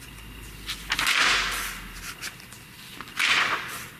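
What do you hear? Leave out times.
Magazine pages being turned one at a time by hand.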